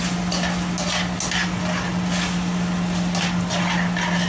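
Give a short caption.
Marinated beef slices sizzling in a frying pan while metal tongs stir and turn them, with frequent sharp clicks and scrapes of the tongs against the pan. A steady low hum runs underneath.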